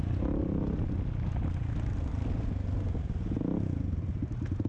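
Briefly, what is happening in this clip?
Honda XR400's single-cylinder four-stroke engine running under load on a dirt trail, its revs rising and falling with the throttle.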